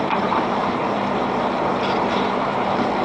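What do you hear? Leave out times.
Steady mechanical hum and hiss.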